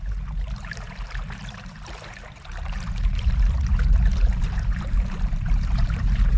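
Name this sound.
water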